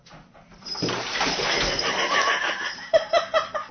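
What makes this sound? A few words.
cat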